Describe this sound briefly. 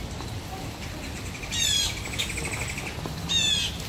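A bird calling over and over.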